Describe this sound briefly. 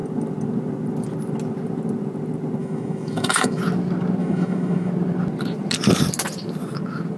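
Scattered small clicks and taps of tools and parts being handled at a circuit board during soldering, over a faint steady hum.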